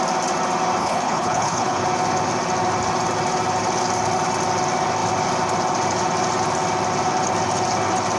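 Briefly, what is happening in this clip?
Gantry CNC drilling machine's spindle drilling into a metal plate with coolant spraying.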